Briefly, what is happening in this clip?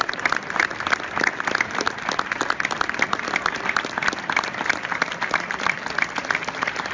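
Large audience applauding: dense, steady clapping from many hands.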